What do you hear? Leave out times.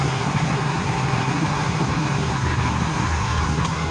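Generator set's engine running at a steady speed.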